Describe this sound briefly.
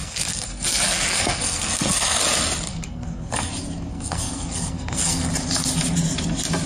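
Paper rustling and crinkling as card inserts, a folded paper sheet and till receipts are handled and unfolded, in two longer stretches.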